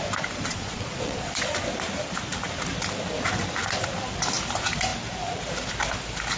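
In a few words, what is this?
paper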